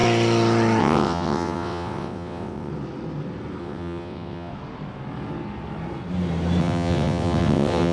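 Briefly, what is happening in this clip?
Time attack race car with a tuned turbocharged four-cylinder and sequential gearbox, running on track.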